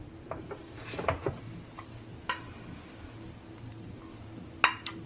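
Metal teaspoon clinking and scraping against a glass bowl while fresh yeast is stirred into warm water to dissolve: a few faint, scattered clinks, the sharpest about five seconds in, over a faint steady hum.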